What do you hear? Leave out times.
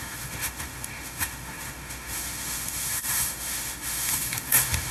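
Hands scooping and packing powdery bath bomb mix (baking soda and citric acid) into a plastic ice cube tray: scattered rustling, scraping and small taps.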